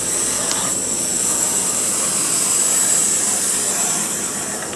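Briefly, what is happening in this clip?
Brass HOn3 0-4-4T Forney model locomotive running on the track: a steady whir of its small electric motor and gears with light wheel rumble and a few faint clicks.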